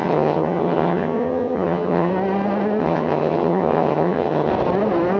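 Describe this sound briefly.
Motocross bike engine racing on the track, heard from onboard, its pitch rising and dipping with the throttle.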